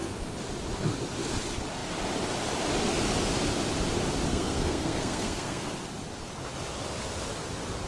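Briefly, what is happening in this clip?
Sea waves breaking and washing over shoreline rocks in repeated swells, with wind buffeting the microphone.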